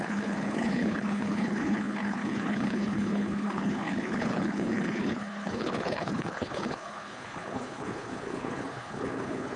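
Sandpaper scraping over a kitchen knife's handle and bolster in quick hand-sanding strokes, sped up. A steady low hum runs under it until about five seconds in.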